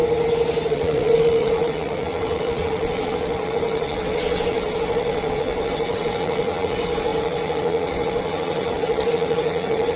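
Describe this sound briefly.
Hydraulic power unit of a multi-layer plywood hot press running.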